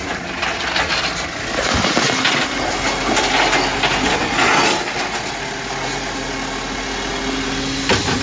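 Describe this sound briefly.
Side-loading garbage truck running steadily, its engine rising and falling as the hydraulic arm grabs, lifts and tips wheelie bins into the body. Several sharp clunks come from the bins and the arm.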